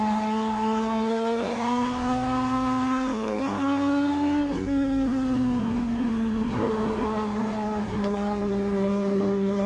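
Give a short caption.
Legends race car's motorcycle engine heard from inside the cockpit, running at racing speed on a dirt oval. The engine note climbs gradually along each straight.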